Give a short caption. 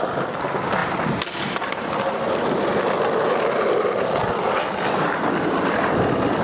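Skateboard wheels rolling on smooth concrete, a steady rumble.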